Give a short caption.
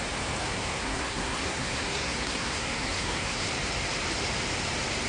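Torrential rain falling steadily: a dense, even hiss of a heavy downpour.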